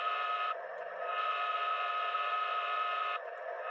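Menards O gauge Santa Fe F3 model diesel locomotive's onboard sound system playing its horn through the model's speaker: a blast ending under a second in, then a blast of about two seconds, each cutting off abruptly rather than trailing away. Steady idling diesel prime-mover sound from the same model runs underneath throughout.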